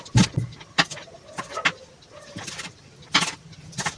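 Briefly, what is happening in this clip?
Chef's knife chopping bok choy on a wooden cutting board.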